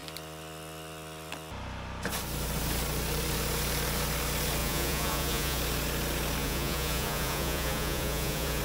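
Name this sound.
pressure washer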